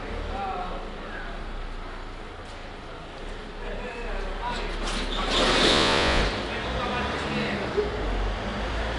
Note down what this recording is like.
“No shopping in the open (closed) market at the time of covid19” Soundwalk, Chapter XX of Ascolto il tuo cuore, città, Tuesday March 24 2020. No shopping in the open air square market at Piazza Madama Cristina, district of San Salvario, Turin: the market is closed. Two weeks after emergency disposition due to the epidemic of COVID19. Start at 11:15 a.m., end at h. 11:41 p.m. duration of recording 25’57”'', The entire path is associated with a synchronized GPS track recorded in the (kml, gpx, kmz) files downloadable here: